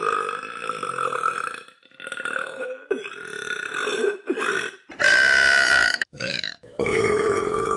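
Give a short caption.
A string of loud burps from several young women, one after another with short breaks between.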